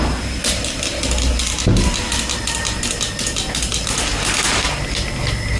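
Hands handling a DC motor and its wiring on a wooden board. There is a dull thump about two seconds in, then a quick, irregular run of light clicks and taps.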